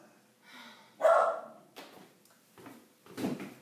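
A dog barking indoors: a few short, separate barks, the loudest about a second in.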